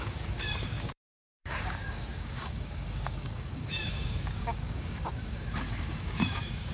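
Steady high-pitched insect drone of cicadas or crickets, with short descending chirping calls now and then. The sound cuts out completely for a moment about a second in.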